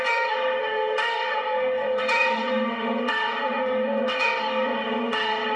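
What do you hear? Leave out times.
Two swinging church bells, of about 450 kg and 380 kg, rung together and heard close up inside the belfry.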